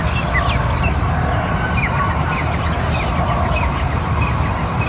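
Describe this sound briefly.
Morning bird chorus: many birds chirping and calling over one another, with short trills and whistles throughout. A steady low rumble sits underneath.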